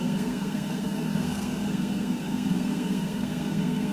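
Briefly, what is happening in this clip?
Domestic cat purring steadily while being stroked, a continuous low rumble close to the microphone.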